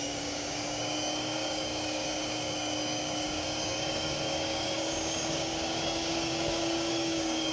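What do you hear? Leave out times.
Small electric kitchen appliance motor running continuously at high speed with a steady whine.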